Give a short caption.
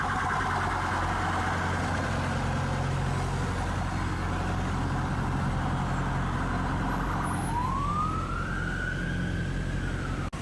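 Police sirens in traffic. First a fast warbling siren, which changes to a wail sweeping up and down.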